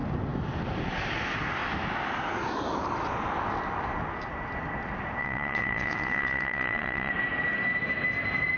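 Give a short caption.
Boeing 767-300ER's jet engines running as the airliner flies low past on landing.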